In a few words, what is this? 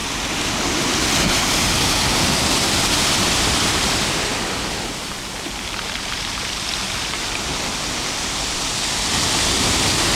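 sea waves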